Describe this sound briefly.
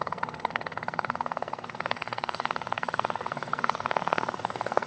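Robinson R22 helicopter approaching, the chop of its two-bladed rotor and its engine growing steadily louder as it comes nearer.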